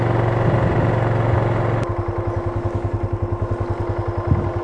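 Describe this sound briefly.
Polaris Sportsman 570 ATV's single-cylinder engine running steadily under way.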